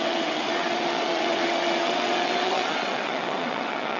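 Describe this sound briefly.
Fireground noise.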